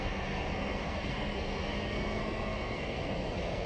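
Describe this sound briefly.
Yamaha YXZ1000R's three-cylinder engine running under way over heavy wind and dirt-road tyre noise.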